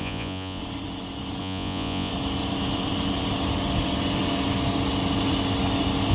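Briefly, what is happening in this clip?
Ultrasonic sewing (welding) machine running with a steady hum while it seals a fabric strip without thread.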